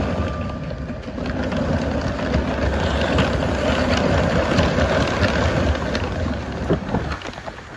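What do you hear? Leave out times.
Lego train rolling past on plastic track, its wheels clicking and rattling over the rails with a steady hum.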